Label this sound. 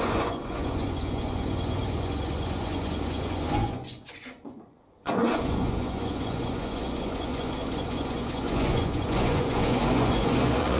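car engine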